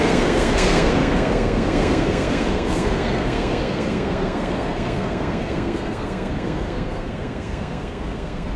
Subway, passing, brake squeaks, annoucements, NYC (June 2012)
Passing subway, NYC. Sony M10. 2012.